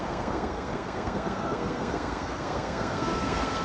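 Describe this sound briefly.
Car on the move: steady wind and road noise, with a faint whine that slowly rises and falls in pitch.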